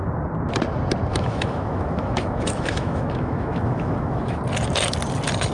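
A plastic tackle box being opened and lures handled: scattered sharp plastic clicks and light rattles, with a small cluster of them near the end, over a steady low background noise.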